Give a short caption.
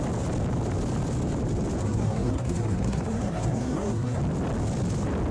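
Wind buffeting the microphone over the steady run of a speeding inflatable boat's outboard engine, with water rushing past the hull.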